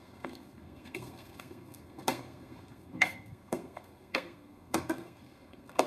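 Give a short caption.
A spoon knocking and scraping against a stainless-steel pot while chicken curry is stirred.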